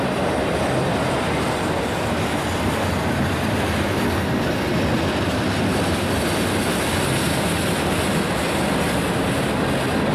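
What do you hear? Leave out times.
Freight cars of a mixed manifest train rolling past close by: a steady clatter and rumble of steel wheels on the rails, clicking over rail joints. A high-pitched wheel squeal rises in places.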